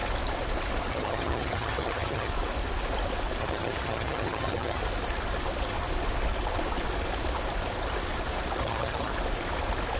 Just a waterfall
stream, flow